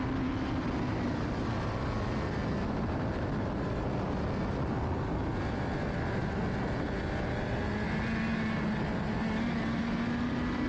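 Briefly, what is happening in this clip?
Onboard sound of a USAC midget race car's four-cylinder engine running hard at racing speed, loud and steady.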